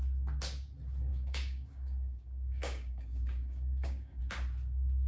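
Stiff plastic packaging around a small paring knife being squeezed and pried at by hand, giving a series of sharp clicks and crackles about once a second, over a low steady hum. The packaging is hard to open.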